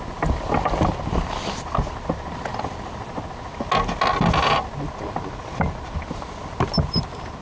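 Scattered knocks and clunks of feet and fishing gear on a boat's deck, with a cluster of louder knocks about halfway through. A faint steady tone runs underneath.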